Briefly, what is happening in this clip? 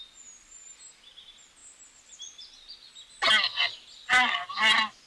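Llama calling: four short calls.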